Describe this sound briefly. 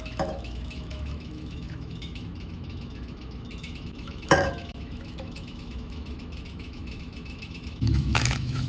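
Caramelized onions sizzling in a stainless steel pot as liquid hits the hot pan.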